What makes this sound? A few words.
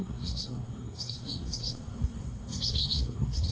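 cricket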